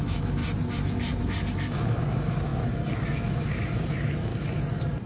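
Cobbler's finishing machine running, its abrasive sanding wheels spinning as a shoe sole is pressed against them, giving rasping scrapes over the steady motor hum. About five seconds in the scraping stops and a quieter hum remains.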